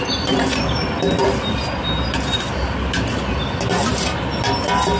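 Metal spoon and steel bowl clinking and scraping against each other and the rim of a glass serving bowl as creamy fruit cocktail is dished out, with a handful of sharp clinks at irregular moments.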